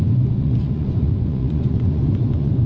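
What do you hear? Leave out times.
Steady low rumble of cabin noise inside a Boeing 737-800 on approach: its CFM56-7B engines and the rush of air over the fuselage.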